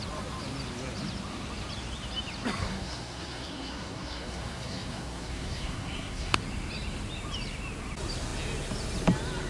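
Small birds chirping repeatedly in short, falling calls over an open outdoor background. Three sharp clicks, a putter striking a golf ball on the green, come about a quarter of the way in, past the middle, and near the end.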